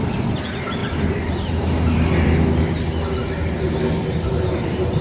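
City background ambience: small birds chirping now and then over a steady low hum.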